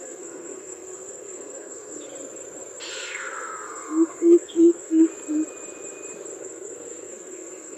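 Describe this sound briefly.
Greater coucal giving its deep coop-coop-coop call.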